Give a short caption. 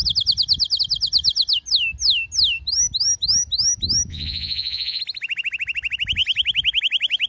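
Domestic canary singing.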